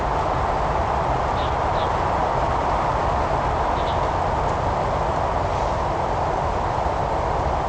西湖, Lieyu Township - In the woods
Iron-wood, Birds singing, next to the lake's, Wind
Zoom H2n MS +XY
福建省, Mainland - Taiwan Border, 4 November, ~11:00